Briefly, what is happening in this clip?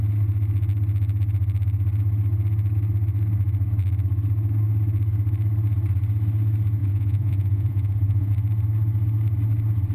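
1991 Mazda Miata's 1.6-litre four-cylinder engine, stock exhaust, running hard at speed, heard from inside the cabin as a steady drone mixed with road and wind noise.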